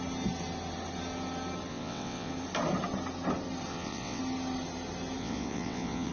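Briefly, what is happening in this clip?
Volvo EC480DL crawler excavator's diesel engine running steadily under digging load. Several loud metallic knocks and scraping clatter come from the bucket working the earth.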